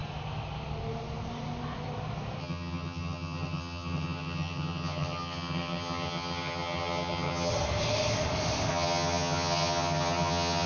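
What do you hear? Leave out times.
Inside a Kawasaki–CRRC Sifang CT251 metro car.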